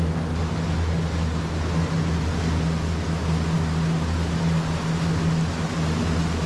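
A tour boat's engine running steadily at cruising speed, a low drone, under an even rush of water churning in its wake.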